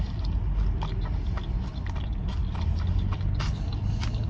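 A person chewing a mouthful of shrimp gyro close to the microphone, with scattered small mouth clicks over a steady low hum.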